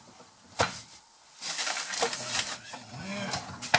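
Household handling noises: two sharp knocks about three seconds apart, the second louder, with rustling and light clatter between them as things are moved and put away by hand.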